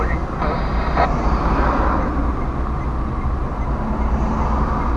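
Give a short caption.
Steady low rumble of an idling car and surrounding traffic heard from inside the car's cabin, with a voice speaking faintly at a couple of points.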